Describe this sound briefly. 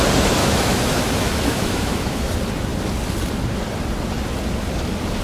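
Ocean surf sound: a steady rushing noise that slowly grows quieter.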